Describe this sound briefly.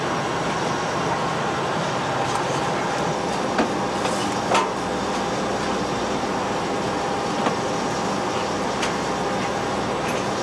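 Steady hum and rush of machinery and ventilation inside a diesel-electric submarine's control room while she is under way, with a few short clicks.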